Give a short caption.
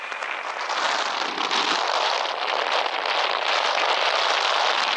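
Electric RC model airplane's motor whining as it flies past.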